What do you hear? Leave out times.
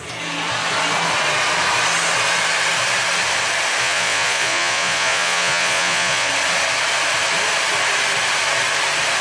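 Steady, loud rushing hiss of blown air.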